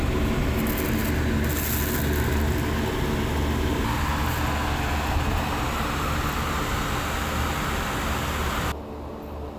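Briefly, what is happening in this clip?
Steady drone of running rooftop HVAC machinery with a low hum.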